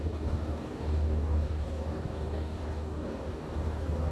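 Motorboat under way on open water: a steady low drone from its motor under a constant hiss.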